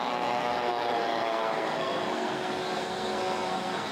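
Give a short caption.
Engine of a radio-controlled model airplane flying past.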